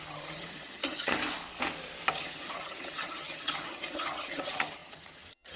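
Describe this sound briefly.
A ladle stirring thick mustard greens in a pan, with irregular scrapes and knocks against the pan over a steady sizzle as the greens fry down in their oil.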